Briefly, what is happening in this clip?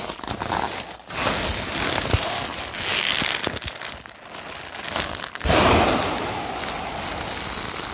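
Thin vinyl of a large inflatable corgi toy crinkling and rustling as it is handled and squashed during deflation.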